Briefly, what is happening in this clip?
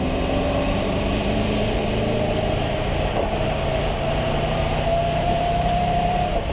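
Race car engine heard from inside its stripped, roll-caged cabin, running hard at high revs, its pitch climbing and dropping several times as the driver shifts and lifts.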